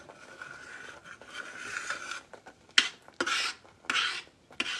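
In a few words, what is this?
spoon stirring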